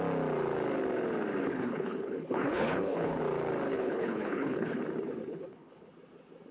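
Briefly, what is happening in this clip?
2012 Shelby GT500's supercharged 5.4-litre V8 heard through Borla ATAK axle-back mufflers.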